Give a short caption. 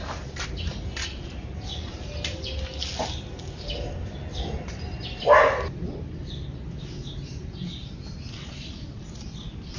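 A dog barking over a steady low street background.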